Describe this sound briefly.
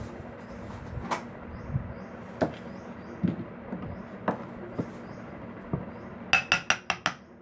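Metal end cover of a table fan motor being knocked down onto the motor body.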